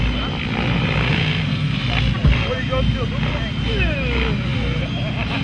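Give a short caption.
Electric Mikado Logo RC helicopter in flight: a steady high motor and rotor whine over wind rumble on the microphone.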